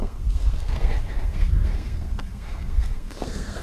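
Low, steady rumble of wind on the microphone, with a few faint clicks.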